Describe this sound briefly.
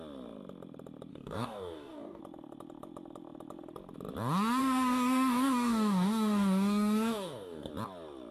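Two-stroke chainsaw revving and idling by turns. In two long spells at high speed.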